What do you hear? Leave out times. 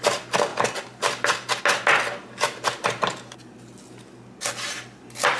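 Chef's knife chopping bell peppers on a wooden cutting board, in quick runs of knife strokes with pauses between.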